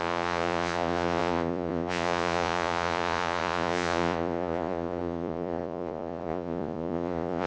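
Wind buffeting the microphone of a camera carried on a paraglider in flight: a loud, rough rushing and rumbling. The hiss thins out for about three seconds past the middle and comes back near the end.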